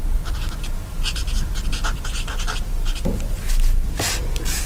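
Felt nib of a Copic alcohol marker scratching across paper in a quick run of short, uneven dabbing strokes, about three a second.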